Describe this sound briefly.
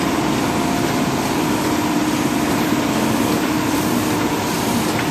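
1985 Heidelberg MOF-H sheetfed offset printing press running steadily: a continuous mechanical noise with a constant low hum, no change in speed.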